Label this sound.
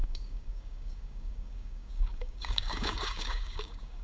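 fish splash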